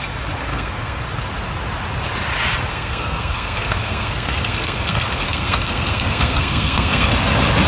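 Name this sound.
steam train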